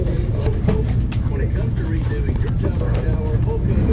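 Baseball trading cards being shuffled and flipped by hand: many small, irregular ticks and slides of card stock against card, over a low hum.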